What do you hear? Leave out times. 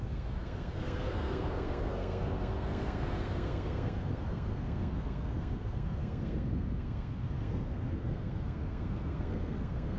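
Steady traffic noise of cars and motorbikes mixed with wind rumbling on the microphone, heard while riding along a busy road.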